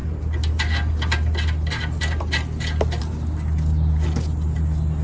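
Light, irregular metallic clicks and ticks as a stud and flange gasket are handled and fitted at an exhaust manifold catalytic converter, over a steady low hum.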